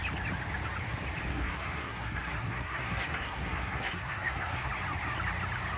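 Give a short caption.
A large flock of 29-day-old broiler chickens chirping and clucking, many short calls overlapping throughout. Under them runs the steady low drone of the shed's nine ventilation fans.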